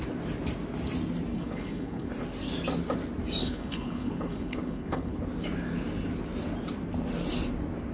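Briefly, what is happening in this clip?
Fingers mixing rice and curry on a steel plate, with wet squishing and occasional light clicks against the metal, over a steady low hum.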